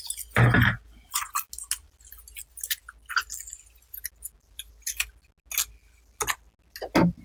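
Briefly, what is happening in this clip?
Glossy slime being pressed and stretched by hand, giving faint, irregular sticky clicks and pops.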